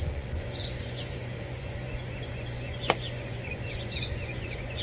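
A golf club strikes a foam golf ball off a turf mat: one short, sharp click about three seconds in. Birds chirp now and then over a steady low background noise.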